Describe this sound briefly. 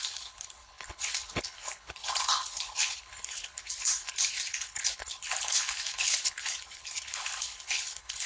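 Slime being worked by hand.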